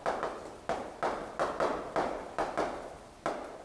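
Chalk writing on a chalkboard: about a dozen short, sharp taps at an irregular pace, two or three a second, as the chalk strikes and strokes the board.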